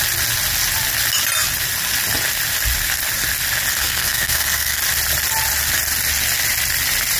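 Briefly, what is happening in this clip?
Whole head-on shrimp sizzling in hot oil in a pan, a steady frying hiss. A few sharp clicks of the tongs against the pan.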